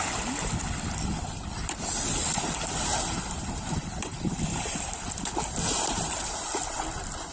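Shallow floodwater sloshing and swishing as men wade through it, with about eight sharp, irregular slaps from bamboo poles striking the water's surface.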